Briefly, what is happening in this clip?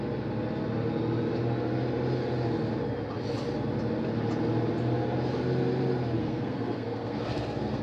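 Mercedes-Benz O 530 Citaro city bus's diesel engine, heard from inside the passenger cabin: a steady low running note with a few sharp clicks and knocks.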